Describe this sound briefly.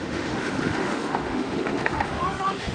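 Wind rumbling on the microphone.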